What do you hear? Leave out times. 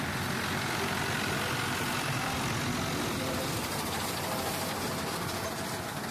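Tractor engine running steadily as a tractor-mounted reaper cuts standing wheat.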